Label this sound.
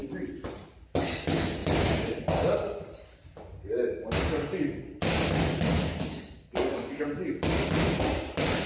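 focus mitts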